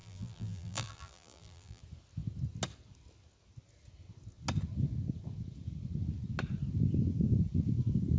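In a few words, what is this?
digging tool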